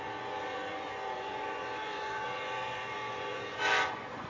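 Locomotive air horn sounding a long, steady multi-tone chord from an approaching train, then a brief louder blast about four seconds in.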